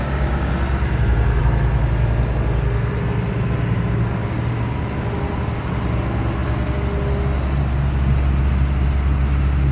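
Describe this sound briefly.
A diesel engine running steadily with a low rumble, from crawler excavators working a demolition site, with street vehicle noise around it.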